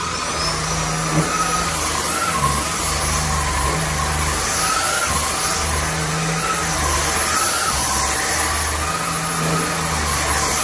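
BuTure VAC 450 W cordless stick vacuum switched on and running: a steady rushing of air with a thin high whine, and a mid-pitched tone that wavers up and down.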